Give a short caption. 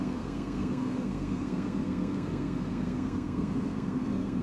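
JCB backhoe loader's diesel engine running steadily at a constant speed.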